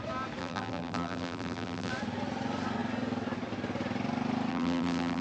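Motorcycle engine running steadily and growing louder over the last few seconds, with voices in the background.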